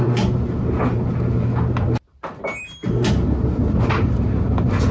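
LG front-load washing machine starting up: short high control-panel beeps, then a louder steady rumble with occasional knocks. The sequence repeats after an abrupt cut about two seconds in.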